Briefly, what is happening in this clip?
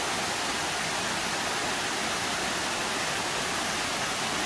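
Pongour Falls, a wide, many-tiered waterfall spilling over rock ledges: a steady, loud rush of falling water, even and unbroken, heaviest in the upper range.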